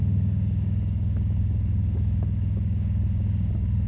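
Touring motorcycle engine running at low road speed, heard from the saddle as a steady, pulsing low rumble.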